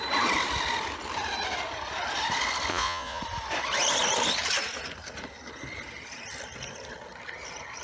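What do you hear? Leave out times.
Maverick Strada SC short course RC truck's 3300kV brushless motor whining, its pitch rising and falling with the throttle.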